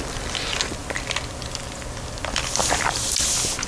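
A cocktail over ice being drunk from a tall glass: faint swallowing and a few small clicks, over a low steady hum.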